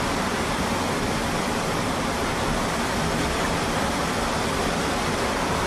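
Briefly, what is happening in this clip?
Steady rushing noise of storm wind and rain, even and unbroken.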